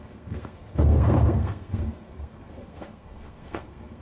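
A fabric rag rug pushed into the drum of a front-loading washing machine: one soft, heavy thud with a rustle of cloth about a second in, then a few faint light knocks.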